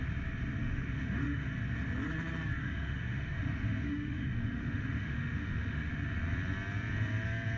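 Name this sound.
motocross bike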